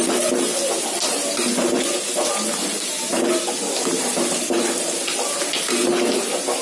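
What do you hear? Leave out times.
Steel ladle stirring hot milk in a stainless steel pot, scraping and clinking against the pot's sides and bottom, over a steady hiss. The milk is curdling after vinegar was added, the paneer-making stage where it is stirred slowly.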